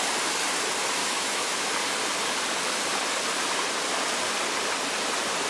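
Waterfall close by: a steady, loud, even hiss of falling water that does not change.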